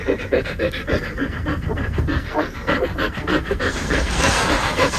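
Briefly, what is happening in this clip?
Adult Eurasier dog panting, quick even breaths in a steady rhythm.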